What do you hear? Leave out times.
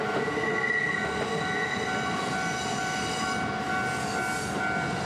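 Level crossing warning bell ringing steadily while a KiHa 75 diesel railcar set pulls out.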